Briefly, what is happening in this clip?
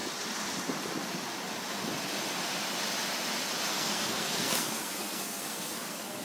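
Sea surf breaking and washing over shore rocks in a continuous rush.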